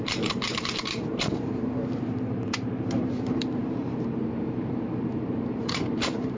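Quick sharp clicks and taps from handling: a fast run of clicks in the first second and a half, then a few single ones, over a steady low hum.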